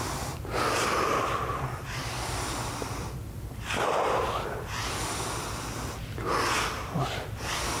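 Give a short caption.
A man breathing hard from exertion during a core exercise.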